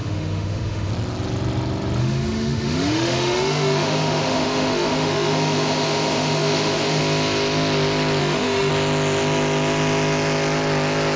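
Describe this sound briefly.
Pickup truck engine at full throttle while pulling a weight-transfer sled.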